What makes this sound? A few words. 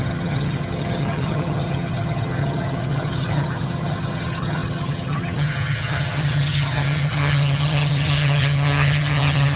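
propeller aircraft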